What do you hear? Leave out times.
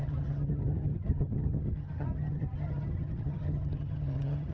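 A steady low motor hum, like an engine running nearby, with faint voices over it.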